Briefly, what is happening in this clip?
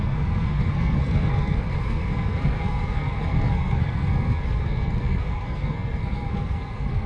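Steady low wind rumble buffeting a bicycle-mounted action camera's microphone while riding at about 8 to 11 mph.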